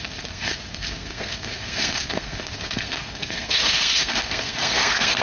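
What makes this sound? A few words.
leaves rustling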